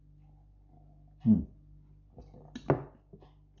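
A man sipping beer quietly, then a short "hmm" with falling pitch about one and a half seconds in, and a sharp knock near three seconds as the glass is set down on the tabletop.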